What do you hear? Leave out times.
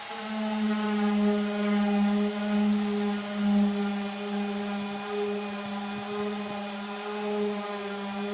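Handheld electric sander switched on.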